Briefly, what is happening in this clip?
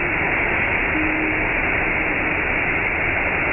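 Small waterfall pouring over a rock ledge onto stones in a shallow pool: a steady, even rush of falling water.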